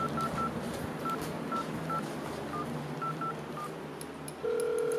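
Telephone keypad beeps as a number is dialled: about a dozen short tones at an uneven pace. A steady ringing tone follows near the end and lasts about a second and a half.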